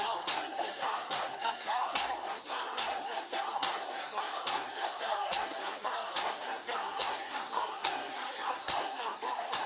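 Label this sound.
chest-beating crowd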